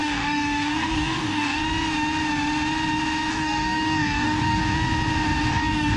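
Brushless motors of a GEPRC FPV quadcopter whining steadily in flight, recorded from the onboard GoPro, with a small rise and dip in pitch about a second in. Low wind rumble underneath.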